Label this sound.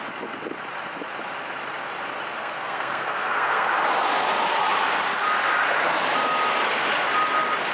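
excavator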